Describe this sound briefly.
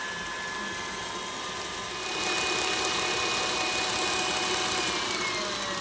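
KitchenAid stand mixer's motor whining steadily as its flat beater mixes cream cheese topping in a steel bowl.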